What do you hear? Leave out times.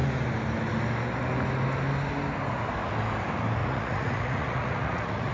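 Road traffic: car engines and tyre noise.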